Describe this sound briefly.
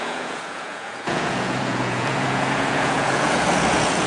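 Road traffic on a busy highway: steady roadway noise with the engine hum of passing cars and trucks.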